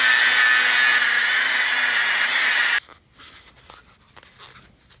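A small high-speed rotary tool grinding old glue out of the bore of a Bridgeport mill's variable-speed pulley disc. It runs loud and steady for about three seconds, then cuts off suddenly. After it come faint rubs of a shop towel wiping the disc.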